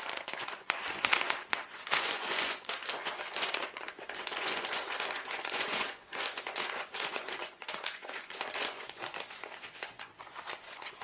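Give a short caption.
Plastic pouches and cardboard sleeves of a US MRE ration crinkling and rustling as they are handled and unpacked.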